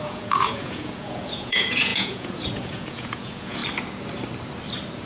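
Metal fork clinking against a plate or dish: a light tap about half a second in, then a sharp ringing clink a little before two seconds in, with a smaller knock just after.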